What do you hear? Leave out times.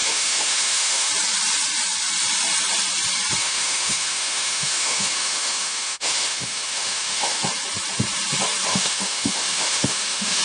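Chopped marinated beef skirt sizzling on a hot nonstick electric griddle, set at about 375–400°F: a steady hiss.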